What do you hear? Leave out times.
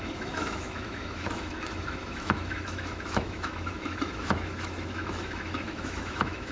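Chef's knife chopping ginger on a plastic cutting board.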